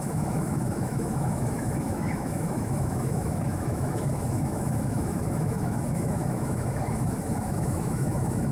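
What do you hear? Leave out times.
Steady low drone of a Boeing 777-300ER's cabin in flight: the noise of its twin GE90-115B jet engines and the airflow over the fuselage, unchanging throughout.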